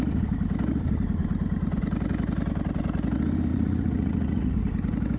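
A 1500 cc bobber motorcycle's engine pulls hard under load up a steep dirt hill. It runs with a steady, fast beat of firing pulses, and its note shifts about halfway through.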